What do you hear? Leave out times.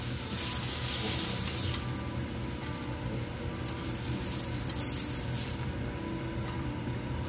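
Kuroge wagyu beef cubes sizzling on a steel teppanyaki griddle.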